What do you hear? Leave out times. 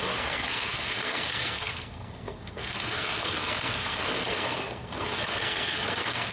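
Breathing through two dust masks joined by a clear plastic bag, the plastic crinkling as the bag fills and empties.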